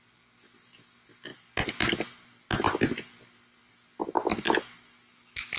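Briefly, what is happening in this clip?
Typing on a computer keyboard in five short bursts of keystrokes with pauses between them.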